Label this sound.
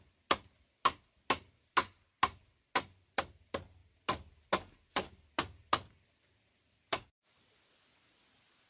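hand tool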